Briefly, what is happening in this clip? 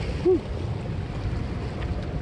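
Steady wind on the microphone, with river water lapping at a rocky shore.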